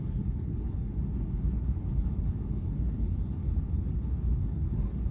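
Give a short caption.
Airbus A350 cabin noise on final approach: a steady, low rumble of engines and airflow, heard from inside the cabin, with a faint steady hum above it.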